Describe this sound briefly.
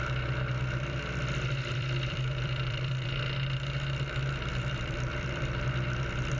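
Biplane's piston engine and propeller running steadily, a loud even drone with wind on the microphone.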